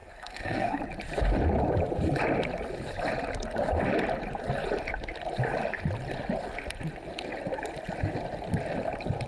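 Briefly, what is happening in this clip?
Water noise recorded with the camera underwater.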